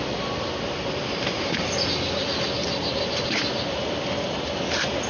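Steady outdoor background hiss with a faint constant hum, broken by three sharp clicks of a phone being handled. Brief high chirps follow two of them.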